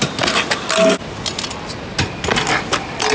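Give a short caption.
A metal stunt scooter clattering on concrete as the rider bails off a ledge. It is a run of sharp knocks and metallic clinks.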